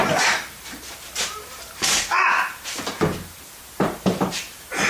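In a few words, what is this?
countertop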